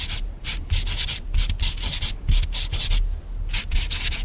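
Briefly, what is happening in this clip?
Felt-tip marker strokes on paper, a quick run of short separate scratches as letters are drawn.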